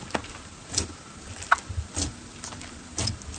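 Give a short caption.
Crunchy bead-filled slime squeezed and pressed by fingertips, giving irregular crackles and pops as the beads shift and the slime stretches.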